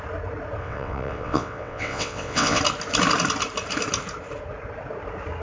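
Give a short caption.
Domestic sewing machine stitching in a short run.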